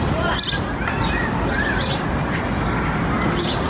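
Birds chirping: a few short, high chirps spread through, the loudest about half a second in, with some softer, lower chirps between them, over steady low outdoor background noise.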